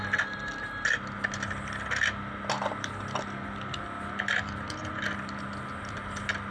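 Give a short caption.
Small hollow plastic toy fish being dropped and pressed into the holes of a toy fishing game's plastic pond, making irregular light plastic clicks and clacks.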